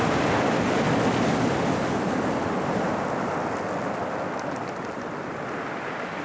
Soundscapes > Nature
Closer Ocean Waves on Pebbly Beach - Iceland (loop)
Recorded at Djupalonssandur Beach in Iceland with my Tascam X6. Very light EQ applied. Loops seamlessly. In the same alcove as the previous recording, but for this one I got right up next to the water to better capture the frothy sound of the water receding over the black pebbles. Had more wind to deal with and chop out in processing but overall I think this sounds a little nicer.
snaefellsnes, shore, breaking-waves, loop, seashore, Portacapture, wave, relaxing, rocky, ambience, X6, crashing, ambient, beach, seaside, pebbly, frothy, pebble, field-recording, coast, windy, nature, Tascam, sea, ocean, iceland, water, waves, surf, Djupalonssandur